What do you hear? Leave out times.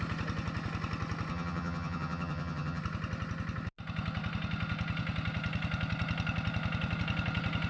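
Two-wheel hand tractor's single-cylinder diesel engine running steadily under load as it ploughs through wet paddy mud.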